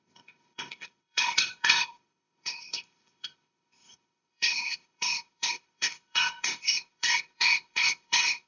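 A spoon scraping and clinking against a glass baking dish as thick marinade is scraped out of it. There are a few scattered strokes, then, from about halfway, a steady run of about three strokes a second.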